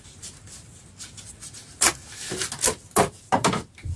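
Oil filter housing cap being worked loose by a gloved hand: a handful of sharp clicks and scrapes starting about two seconds in, ending with a duller knock.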